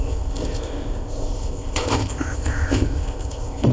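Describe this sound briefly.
Electrical tape and a wiring harness being handled while the joints are taped.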